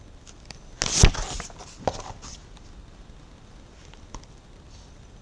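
A comic book page being turned: a brief paper rustle with a sharp knock at its loudest point about a second in, followed by a couple of softer rustles and small clicks.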